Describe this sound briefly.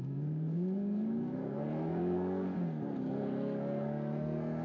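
Audi R8's 4.2-litre V8 engine running under acceleration.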